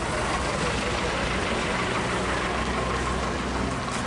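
Street noise with a vehicle engine idling, a steady low rumble under a constant wash of traffic sound.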